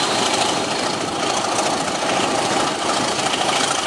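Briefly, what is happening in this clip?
Class 25 diesel locomotive's Sulzer six-cylinder engine running as it hauls the train, heard from an open window of the carriage just behind it, mixed with wheel and track noise. A faint high whine rises slowly in pitch throughout.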